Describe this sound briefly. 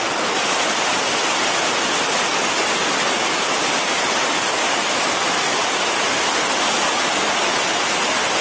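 Steady rush of floodwater pouring over a lake's overflow spillway, the full lake spilling over.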